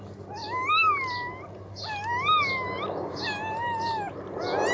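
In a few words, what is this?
puppy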